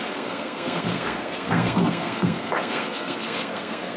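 Malamute puppy scratching itself on a carpet with its hind paw: soft rubbing, two knocks about halfway through, then a fast run of light high rattles.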